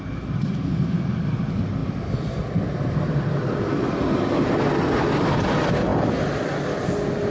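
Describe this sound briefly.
ÖBB class 5047 diesel railcar pulling in alongside the platform.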